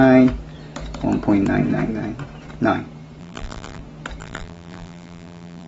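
Stylus tapping on a pen tablet while handwriting, sharp clicks as dots are tapped out: a quick run about two and a half seconds in, then a few more spaced out. A steady low hum sits beneath.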